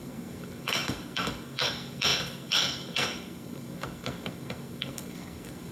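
A person drinking from a plastic bottle: a run of about six sharp clicky gulps, roughly two a second, then quiet.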